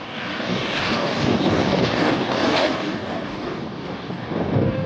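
Formation of jet aircraft passing overhead, a steady rushing engine noise that swells over the first two to three seconds and then eases off.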